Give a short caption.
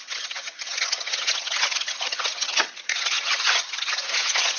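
Paper takeaway food packaging being handled, with scattered short rustles and crinkles.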